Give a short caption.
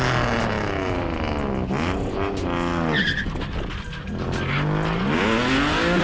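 Drift car engine revving hard, its pitch climbing and dropping again and again as the throttle is worked through the slide.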